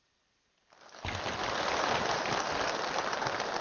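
A large crowd applauding. The steady clapping starts about a second in, after a moment of silence.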